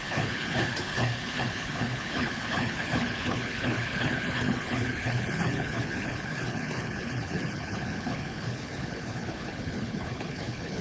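Steam tank locomotive No. 1054, an LNWR Coal Tank, pulling away with a train of teak carriages: a steady chuffing exhaust beat under a continuous high steam hiss, with the carriages rolling past and their wheels clicking over the rail joints.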